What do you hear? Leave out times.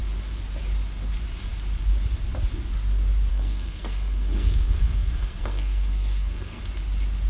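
Shallots, garlic and drumstick pieces sizzling in gingelly oil in a steel kadai while being stirred with a wooden spatula, which scrapes and taps the pan now and then.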